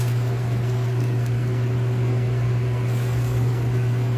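Steady low hum of a running kitchen appliance's motor or fan, with a fainter higher tone above it and no change in level.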